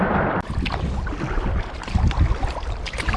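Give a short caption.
Sea water washing and splashing around a sea kayak and against the shore rocks, with wind rumbling on the microphone.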